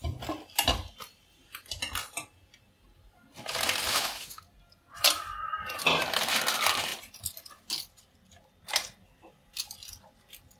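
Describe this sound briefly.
Pani puri shells frying in hot oil: a wire spider skimmer clicks and scrapes against the pan in many short, sharp taps, with a few longer stretches of sizzling as shells go into the bubbling oil. The crisp, hollow shells crunch and clatter as they are lifted and moved.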